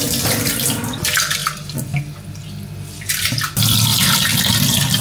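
Tap water splashing into a saucepan and a stainless-steel sink as rice is rinsed. The water stops for about two and a half seconds, with a few light knocks, then splashes again, louder, near the end.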